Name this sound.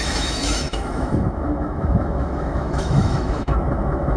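diesel locomotive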